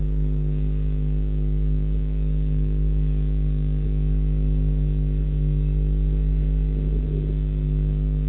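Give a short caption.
Steady electrical mains hum made of several fixed tones, carried on the nest-box webcam's audio line.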